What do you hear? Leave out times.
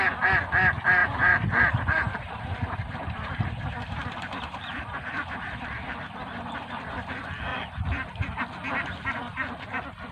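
A large flock of ducks quacking all the time, many calls overlapping into a constant chatter.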